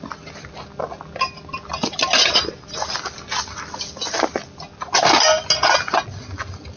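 Camping gear being unloaded from a car by hand: irregular knocks, clatter and rustling as bags and items are pulled out and set down, loudest about five seconds in.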